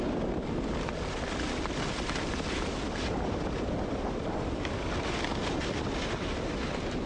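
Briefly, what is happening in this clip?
Wind rushing over the microphone of a camera worn by a skier going fast down a groomed run, a loud, steady rumble, with the skis running over the packed snow beneath it.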